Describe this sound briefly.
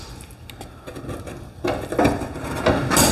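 Sheet-steel patch panel being pressed, shifted and slid against the rusty inner fender, giving irregular scraping and rubbing of metal on metal.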